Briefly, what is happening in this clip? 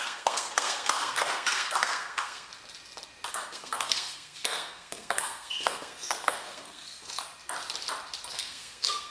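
Table tennis ball being hit back and forth in quick rallies.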